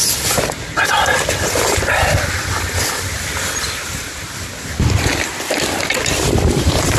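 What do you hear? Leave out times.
Wind on the microphone, with rustling and footsteps through long grass as the camera is carried.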